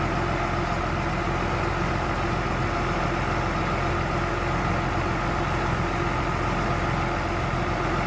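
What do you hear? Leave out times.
Engine of a 1999 Ford F-Series mechanics truck running steadily to power the National N80 hydraulic crane while the boom is moved.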